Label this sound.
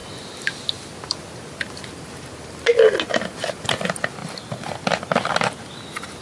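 footsteps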